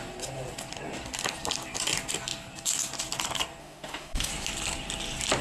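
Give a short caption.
Crinkling of a plastic-wrapped chocolate bar and light clicks of plastic lunch boxes as they are handled.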